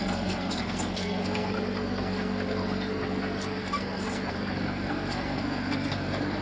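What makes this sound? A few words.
diesel engine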